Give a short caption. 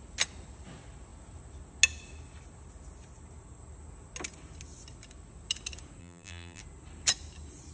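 Steel socket and breaker bar clinking against the cylinder-head bolts while the bolts are turned through a set angle: scattered sharp metallic clicks and taps.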